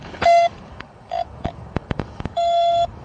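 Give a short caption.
Budget vidaXL metal detector sounding target tones as its coil sweeps over metal in the soil.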